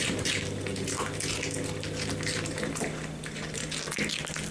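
Yorkshire terrier chewing small pieces of fresh kohlrabi: a run of small crunches, with one louder crunch about four seconds in.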